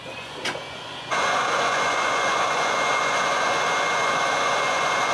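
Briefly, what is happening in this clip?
A few handling clicks and knocks.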